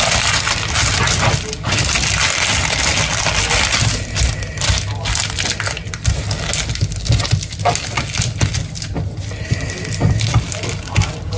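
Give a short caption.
Plastic wrap and plastic bags crinkling and rustling continuously as gloved hands roll and wrap a log of minced pork mixture, with many small crackles.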